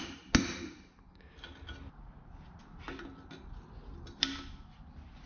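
Two hammer blows on a punch driven into a freeze plug in an aluminium 4.6 Teksid engine block, each ringing briefly. Lighter metallic clinks follow as the punch and the loosened plug are worked, and the sound cuts off abruptly near the end.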